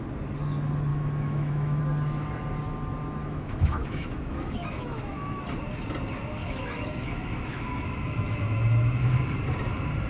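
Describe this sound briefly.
Tokyu 6000 series electric train pulling away, heard from on board.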